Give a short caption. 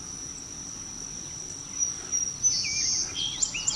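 A steady high-pitched insect drone, with short bird chirps and calls dotted through it. The calls come in small clusters.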